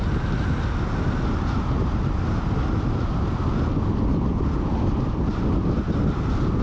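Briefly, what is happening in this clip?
Steady road noise from a car driving at speed: tyres on asphalt and wind rushing over the GoPro's microphone, with no change in speed.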